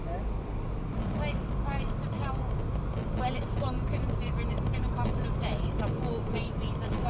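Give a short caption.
Steady tyre and engine rumble of a car being driven, heard inside the cabin.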